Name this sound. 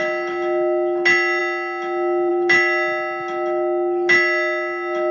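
church bell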